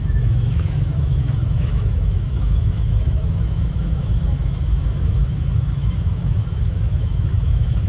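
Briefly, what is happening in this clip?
Steady high-pitched insect chorus, unbroken, over a low steady rumble.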